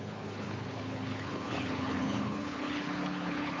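Small engine running steadily, its note rising partway through.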